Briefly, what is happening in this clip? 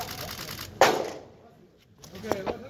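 Pitched baseballs smacking into a catcher's mitt.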